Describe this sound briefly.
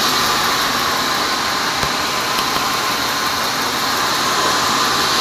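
Large band sawmill ripping a teak beam: a loud, steady hiss of the blade cutting through the wood over the running machine.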